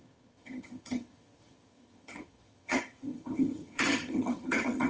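Sparse light clicks and taps of hard plastic parts being fitted together by hand as a pressure washer's accessory basket is slid onto its brackets, the sharpest click about four seconds in.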